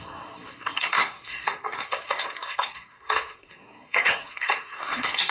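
Small metal clicks and clinks of an Allen key working a set screw out of a K-Drill auger adapter. Two louder clinks come about a second and a half and four seconds in, and a run of small ticks near the end.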